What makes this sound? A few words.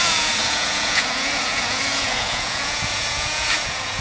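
nitro RC engine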